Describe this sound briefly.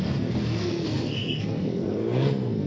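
Several motorcycle engines running together at low speed, their pitch rising and falling with the throttle.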